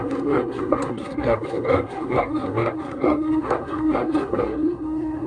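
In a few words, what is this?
rasp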